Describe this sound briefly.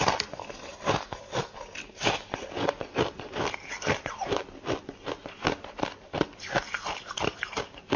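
A slab of yellow ice crunching and crackling as it is bitten and chewed close up: a dense run of crisp cracks.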